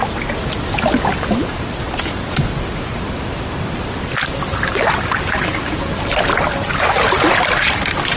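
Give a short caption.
A boat paddle working through river water: about five swishing, dripping strokes.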